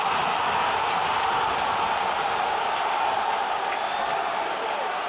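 Ice hockey arena crowd cheering after a goal, a steady wash of many voices that slowly dies down.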